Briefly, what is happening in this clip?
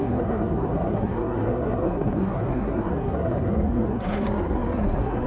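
Steady, continuous drone of an aircraft overhead during a parachute drop.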